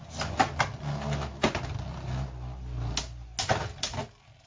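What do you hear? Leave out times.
Two Beyblade Burst spinning tops ripped from a ripcord launcher into a plastic stadium, whirring and clashing with repeated sharp plastic clacks.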